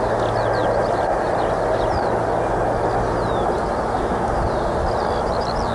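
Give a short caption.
Small birds chirping repeatedly with short quick calls, over a steady low rushing noise.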